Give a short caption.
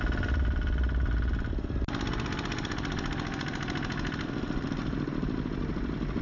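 Single-cylinder diesel engine of a two-wheel walking tractor running under load as it hauls a laden trailer through mud. Its engine note rises and falls several times, and the sound shifts abruptly a few times.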